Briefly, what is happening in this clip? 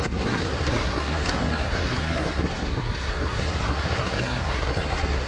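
Honda Africa Twin 1100's parallel-twin engine running steadily as the motorcycle rides over rough ground, with wind rumbling on the microphone.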